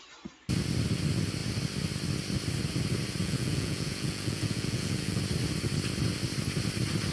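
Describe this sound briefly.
A vintage motorcycle engine running with a steady note.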